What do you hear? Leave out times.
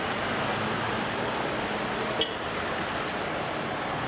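Steady road traffic noise.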